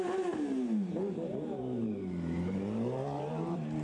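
Sportbike engine held at high revs through a stationary burnout, the rear tire spinning on the pavement. The revs fall from about a second in, bottom out around two and a half seconds, then climb again near the end.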